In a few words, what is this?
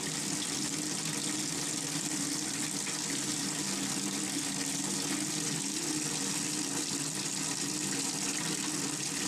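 water tap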